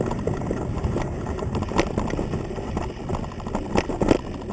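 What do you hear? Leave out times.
Mountain bike ridden fast over a rough dirt trail, picked up through a handlebar camera mount: a continuous rumble and rattle of the frame and tyres, broken by frequent sharp knocks from bumps.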